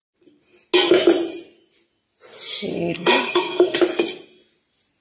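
Steel tumbler knocking and clinking against a stainless steel pot as raw rice is tipped into it with a hiss, the pot ringing after the knocks; two bursts of this, about a second in and again from about two and a half seconds.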